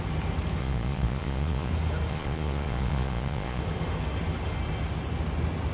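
A motor yacht's engines running with a steady low drone.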